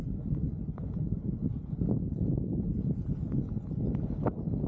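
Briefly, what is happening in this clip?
Wind buffeting a helmet-mounted camera's microphone as the skier moves down a groomed ski run: a steady low rumble, with a few faint sharp clicks scattered through it.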